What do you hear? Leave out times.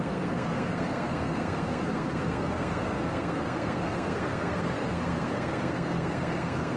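Loud, steady drone of running machinery in a tugboat's engine room, with a constant low hum and a faint steady whine above it.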